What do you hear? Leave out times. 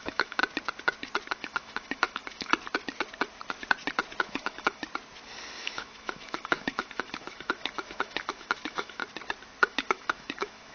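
Close-miked wet mouth sounds.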